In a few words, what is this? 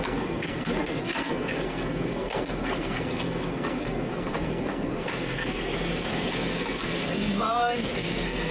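hiss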